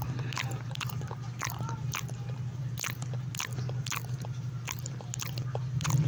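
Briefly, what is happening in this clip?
Close-miked chewing of food.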